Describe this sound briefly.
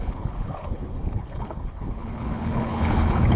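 Wind buffeting the microphone and choppy water slapping around a small fishing boat.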